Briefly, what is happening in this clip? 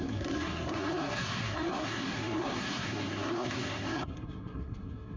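ATV engine revved in a string of quick rises as its rear wheel spins and throws sand.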